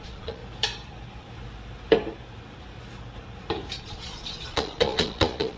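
Glass jars and kitchen containers knocking and clinking against each other and the counter as ingredients are handled: scattered light knocks, the loudest about one and a half seconds in, and a quick run of several near the end.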